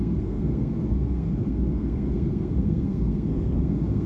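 Steady low rumble inside the cabin of a Boeing 737-800 taxiing, its CFM56-7B engines running at low thrust.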